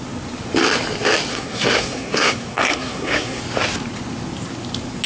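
Close-up chewing of a mouthful of crunchy rye crispbread, with irregular crunches about twice a second that die away near the end.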